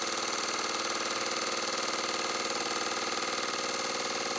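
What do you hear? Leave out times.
YS 91 FZ supercharged four-stroke glow engine of a model P-51 running at a steady high speed, its pitch holding constant.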